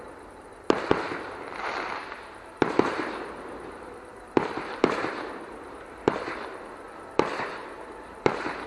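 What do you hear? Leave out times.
Distant fireworks display.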